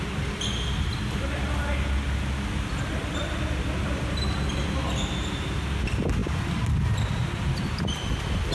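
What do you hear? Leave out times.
A basketball bouncing and being dribbled on a hardwood gym floor, with irregular thuds that echo in a large hall.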